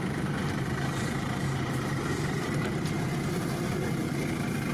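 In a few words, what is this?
car engine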